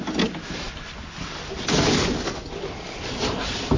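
Irregular knocks and thumps on a drift boat's floor as a netted steelhead is handled in the landing net. There is a short rustling burst about two seconds in and a heavy low thump near the end.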